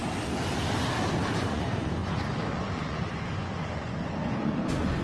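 Saab Gripen fighter jet taking off with its afterburner lit: a loud, steady jet engine roar.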